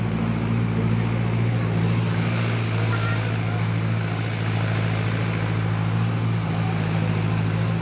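Tractor engine running steadily while it pulls an open metal trailer over a rough dirt road, heard from the trailer bed: a constant low engine hum under a noisy wash from the ride.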